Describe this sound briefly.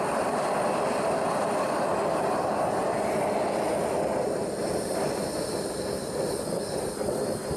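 Two propane torch burners firing into a small vortex-style furnace, a loud steady rushing hiss.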